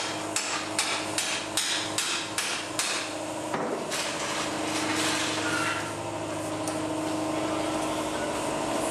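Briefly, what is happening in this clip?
Handheld power tool cutting into a steel exhaust pipe clamped in a bench vise. It gives a steady high-pitched running tone.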